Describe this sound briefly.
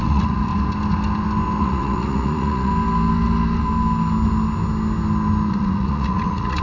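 2006 Honda S2000's 2.2-litre inline-four with stock exhaust, heard from inside the cabin, running steadily at high revs under throttle.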